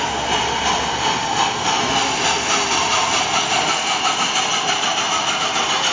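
Durango & Silverton K-36 steam locomotive No. 481 standing under steam: a steady hiss and mechanical running noise with a fast, even pulse.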